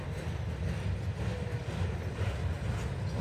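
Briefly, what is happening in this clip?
Rail train of flatcars loaded with long lengths of rail rolling past: a steady low rumble of steel wheels on track.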